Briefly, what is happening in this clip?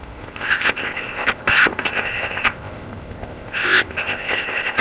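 Rotary telephone dial being dialed: the finger wheel is turned and runs back with a rapid clicking whir, several digits one after another with short pauses between.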